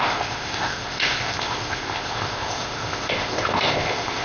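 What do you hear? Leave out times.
Chicken wings coated in potato starch frying in hot oil in a pot: a steady sizzle that grows louder as more wings go in. Now and then there is a sharp click or spit.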